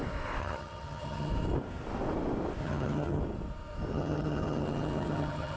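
2023 Surron X electric dirt bike riding at speed: a steady electric-motor whine over heavy wind and road rumble.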